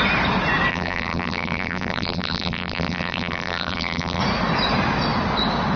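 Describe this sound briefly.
Waterfall rushing steadily, with many small birds chirping and singing over it in quick, scattered calls.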